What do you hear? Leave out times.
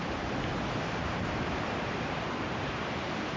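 Steady sound of surf breaking and washing up a sandy beach, with some wind.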